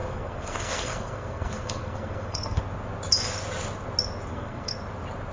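Mouth sounds of people eating soft durian flesh: lip smacks and chewing, with a few short clicks.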